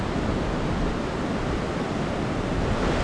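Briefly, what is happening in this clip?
Mediterranean surf washing onto a beach, a steady rush of breaking waves.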